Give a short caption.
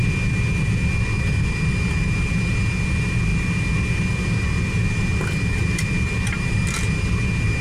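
Steady drone of a parked business jet with its power and systems running, heard in the Gulfstream 450 cockpit: a low rumble under a constant high whine.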